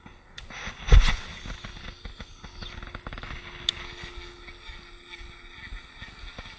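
A single thump about a second in, then a baitcasting reel being cranked to retrieve the lure: a faint steady whir at one pitch with small ticks.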